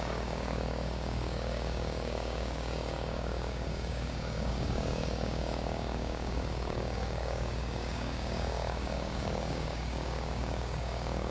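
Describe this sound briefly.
Van's RV-10 light aircraft's piston engine running steadily, its propeller turning.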